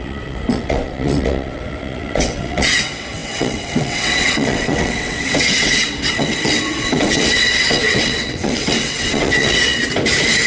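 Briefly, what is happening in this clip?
Two coupled Irish Rail DART 8600-class electric units pulling away and rolling past. Their wheels squeal in a high steady tone for much of the time, over a run of sharp irregular clicks and clatter from the wheels on the track.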